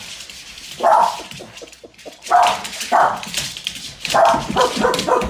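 Boston terrier barking in short separate barks about every second or so, coming quicker near the end.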